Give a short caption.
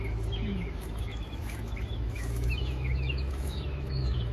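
Small birds chirping again and again in short, high calls, over a low steady rumble.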